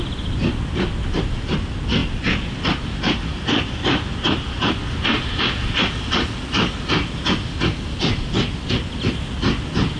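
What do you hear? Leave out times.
Steam locomotive working under steam.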